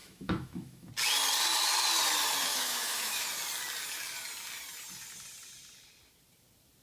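A couple of light knocks, then a corded electric drill with a masonry bit starts suddenly. Its motor whine falls steadily in pitch and fades away over about five seconds as it spins down.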